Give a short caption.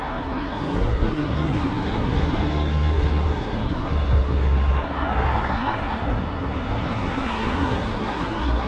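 Road traffic: the low rumble of vehicle engines with steady tyre and street noise.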